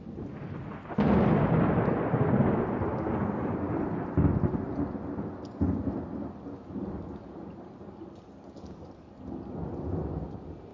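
Thunderstorm: steady rain with a loud clap of thunder about half a second in that rolls and slowly dies away, then further rumbles near the middle and again towards the end.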